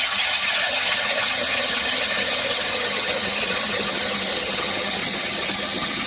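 Kitchen faucet running a steady stream of water into a stainless steel pot in a stainless sink, filling it, with a constant rushing splash.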